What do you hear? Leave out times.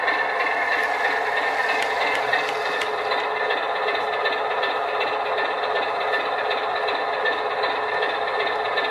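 Diesel locomotive engine sound from a DCC sound decoder, idling steadily and played through the model's small speaker, so it is thin with little bass.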